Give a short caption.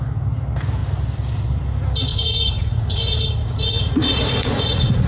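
Open hive of Asian honey bees (Apis cerana) buzzing as a steady low hum.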